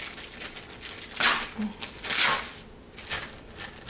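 Clear plastic wrap being torn and peeled off a rolled diamond-painting canvas, with two loud rips about a second apart as its strongly glued seam gives way.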